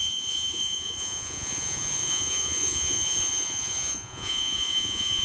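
A Pacer diesel railbus moving past the platform, its wheels giving a loud, steady, high-pitched flange squeal over a low drone. The squeal breaks off briefly about four seconds in and then resumes.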